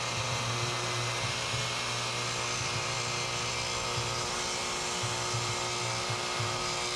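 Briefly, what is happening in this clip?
Power tool motor running steadily with a constant whine.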